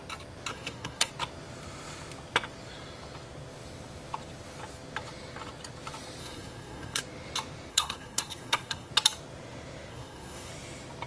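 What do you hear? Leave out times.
Small screwdriver working the screws out of a circuit board in a metal avionics case: scattered light metallic clicks and ticks.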